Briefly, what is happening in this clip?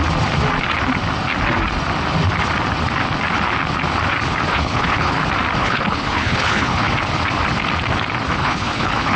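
Steady wind rush on the microphone of a moving motorcycle, mixed with the motorcycle's running and road noise while cruising.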